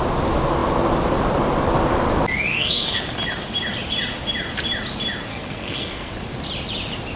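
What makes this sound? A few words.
bird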